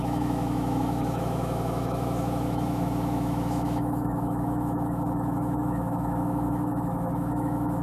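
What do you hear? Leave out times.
Lamborghini Huracán Evo's naturally aspirated V10 idling steadily just after start-up, with an even, unchanging note.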